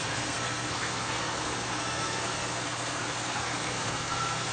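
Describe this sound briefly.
Water making a steady hiss with faint small pops and ticks scattered through it, over a low steady hum.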